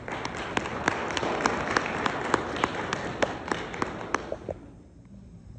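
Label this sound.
applause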